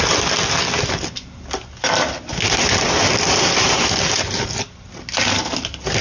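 Plastic bag of Calidad tortilla chips crinkling as it is handled, and chips rustling and crunching as they are tipped into a bowl, with a sharp click almost two seconds in.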